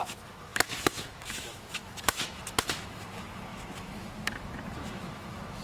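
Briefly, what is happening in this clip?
Gloved punches smacking into handheld focus mitts: about eight sharp smacks, some landing in quick one-two pairs.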